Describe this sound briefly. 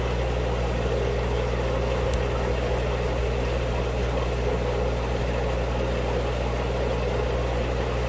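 Aquarium pump running with a steady, unchanging low hum.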